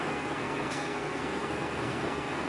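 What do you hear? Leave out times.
Construction-site din fading in.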